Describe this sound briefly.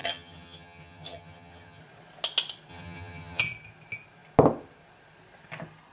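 A series of separate clinks of a glass jar, a metal tea infuser and a porcelain mug while loose fruit tea is spooned into the infuser, two of them ringing briefly.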